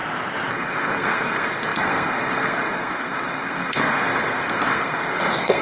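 Computer mouse clicking a few times over a faint steady hiss: a light pair of clicks about two seconds in, a sharper single click about four seconds in, and a few fainter clicks near the end.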